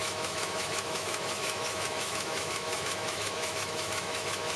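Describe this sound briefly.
Flexo printing machine running steadily with sheets feeding through its rollers: an even mechanical hum and rush with a few constant tones that does not change.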